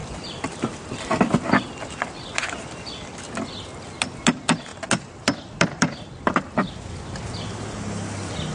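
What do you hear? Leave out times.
Hammer driving 10-penny nails through a ridge vent into the top course of flat roof tile.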